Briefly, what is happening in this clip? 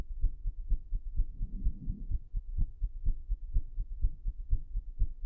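A person's heart beating fast and hard after half an hour of running up and down stairs, an even, rapid train of thumps over a steady low hum.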